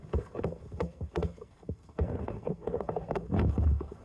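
Irregular knocks and clatter on the wooden deck of a floating fishing raft, about three a second, with a heavier low thump near the end.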